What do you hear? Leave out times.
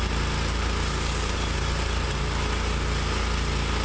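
Trailer-mounted pressure washer and wastewater vacuum recovery equipment running steadily.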